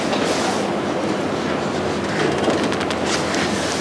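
Steady, even rushing noise with no voice over it.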